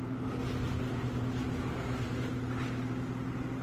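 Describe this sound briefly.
An engine idling steadily, a low even hum.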